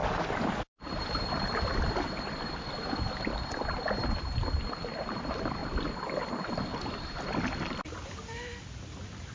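River water splashing and lapping around an inflatable canoe as it is paddled, under a steady high-pitched tone. After a cut near the end come a few short, wavering animal calls.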